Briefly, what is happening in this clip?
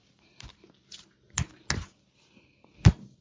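Hands slapping and pressing bare skin during a shoulder and back massage.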